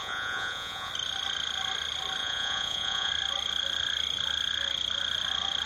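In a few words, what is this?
frogs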